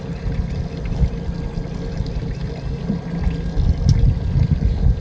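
Water lapping and sloshing against the boat hulls, an irregular low splashing, with a small click about three and a half seconds in.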